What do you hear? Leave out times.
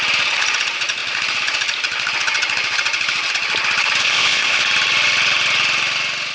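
Motorcycle engine running steadily as the bike rides along.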